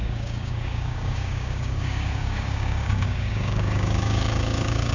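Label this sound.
vehicle engine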